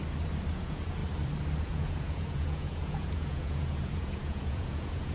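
Crickets chirping in a steady, evenly repeating pulse over a low hum.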